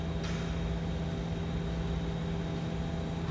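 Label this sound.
garbage truck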